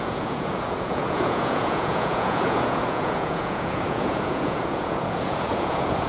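Steady wash of sea surf on the beach, mixed with wind buffeting the microphone.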